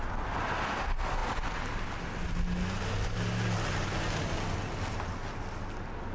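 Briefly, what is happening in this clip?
Strong, gusty wind blowing across the microphone: a loud, deep rumble that swells and eases with each gust.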